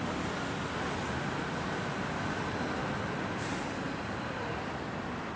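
Steady hum of busy city road traffic, cars and motorbikes passing below, with a short hiss about three seconds in.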